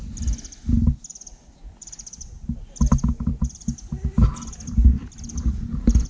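Footsteps on a forest trail, a run of irregular low thuds, under a short, high, rapid chirping that repeats about every three quarters of a second.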